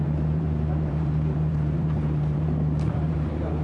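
A steady low hum fills the hall, with faint distant voices near the end and a sharp tap about three seconds in.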